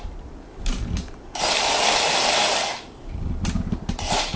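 Virhuck DIY robot ladybug's small motor and gearbox whirring as its legs scuttle across a tabletop, in three remote-controlled bursts: a short one at the start, a longer one of about a second and a half in the middle, and a short one near the end, with rapid clicking of the legs between them.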